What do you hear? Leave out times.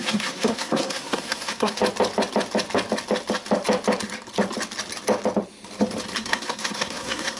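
Wire balloon whisk beating egg yolks and sugar by hand in a ceramic bowl.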